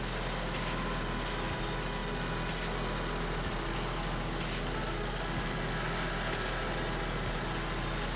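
Slope-Pro tracked slope mower's engine running steadily at constant speed as its rotary deck cuts through tall dry grass.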